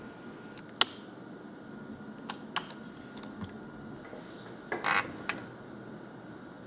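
Scattered computer keyboard key presses: one sharp click about half a second in, a few lighter taps, then a short clatter of keys about four and a half seconds in, as the typed sentence is deleted. A faint steady electrical whine runs beneath.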